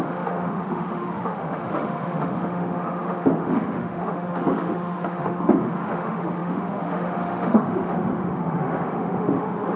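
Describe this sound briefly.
Power-tool assembly-line machinery running: a steady hum under a dense clatter of irregular clicks and knocks, with a thin high tone coming and going a few times.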